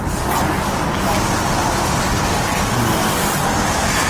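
Steady outdoor background noise like distant road traffic, with one faint click a little under three seconds in.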